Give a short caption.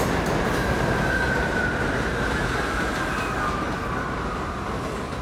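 New York City subway train pulling into a station.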